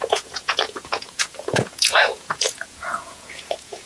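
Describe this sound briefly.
Close-miked eating of soft-bread sandwiches: bites and chewing with many small sticky mouth clicks.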